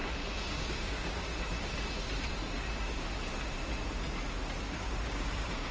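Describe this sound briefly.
Steam-hauled train crossing a steel girder deck bridge, heard as a steady rushing noise over a low rumble.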